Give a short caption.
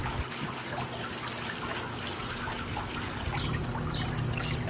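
Steady trickling of water.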